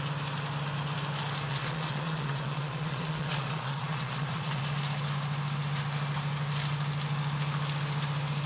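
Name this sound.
corn harvester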